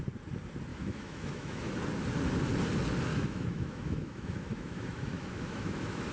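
Wind buffeting the microphone over the wash of choppy surf, with a louder rush of breaking water about two to three seconds in.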